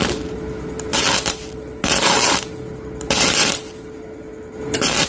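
Gasless MIG welding arc on steel, from a Weldcom V2000 welder running flux-cored wire: five short crackling bursts, each under a second, about one a second.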